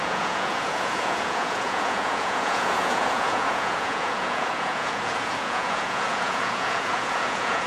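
Botchan Ressha, a diesel-powered replica steam locomotive, approaching slowly along a street tram line: a steady, even running noise with no distinct whistle or knocks.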